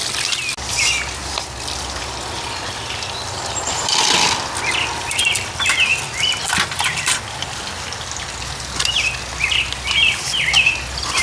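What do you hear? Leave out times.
Outdoor ambience of small birds chirping repeatedly.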